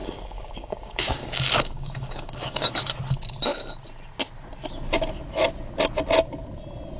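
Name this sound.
insect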